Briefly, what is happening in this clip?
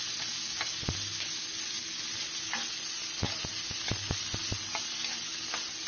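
Sliced onions and spices sizzling in hot oil in a non-stick wok, stirred with a spatula that clicks and scrapes against the pan many times. This is the tempering being fried.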